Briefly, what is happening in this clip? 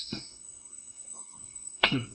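Forest insects: a steady high-pitched drone.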